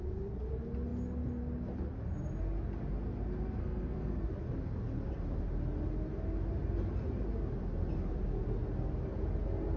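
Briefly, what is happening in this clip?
Scania K280UD double-decker bus heard from the lower deck while driving: a steady low engine drone with a whine that rises and falls as the bus speeds up and slows.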